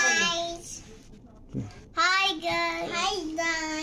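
Young girls' high voices singing: a held sung phrase at the start, a pause of about a second, then another drawn-out sung phrase.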